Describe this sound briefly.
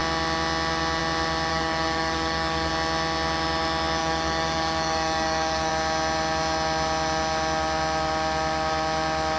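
The motor and propeller of a small aircraft carrying the camera, running at a constant setting: a loud, steady drone with several fixed tones.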